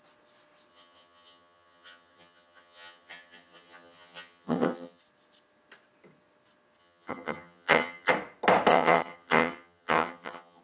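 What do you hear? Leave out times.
Hand screwdriver driving screws into the oak leg repair and a bar clamp being tightened. It comes as three bursts of quick, rhythmic rubbing strokes of metal turning in wood, with quieter pauses between.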